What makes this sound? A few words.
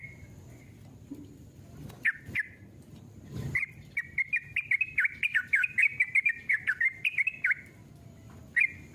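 bulbul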